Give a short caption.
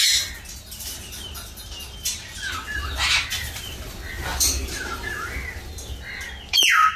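Pet parrots squawking: about six loud, harsh squawks spread out, one ending in a falling pitch and a held note, with many soft chirps between.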